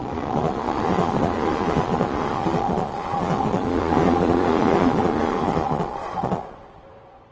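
Odakyu Odawara Line electric commuter train passing over a level crossing: a steady rush of wheels on rail with rapid clicks of the wheels over the rail joints, cutting off sharply about six and a half seconds in as the last car clears. The crossing's warning bell rings under it.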